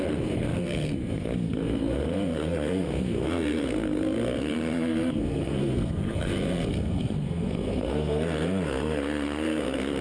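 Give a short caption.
Motocross bike engine at race pace.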